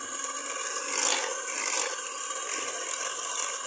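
Electric hand mixer running steadily, its beaters whipping egg-and-milk custard cream in a glass bowl to thicken it. The sound swells briefly twice and cuts off suddenly just before the end.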